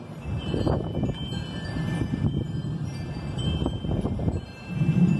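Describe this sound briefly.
Wind chimes ringing in storm gusts, several high, thin tones overlapping and fading, over a low, gusty rush of wind that swells and drops a few times.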